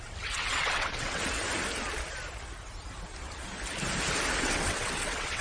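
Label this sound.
rushing noise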